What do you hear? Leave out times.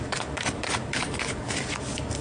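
A tarot deck being shuffled by hand: irregular runs of papery card clicks and riffles.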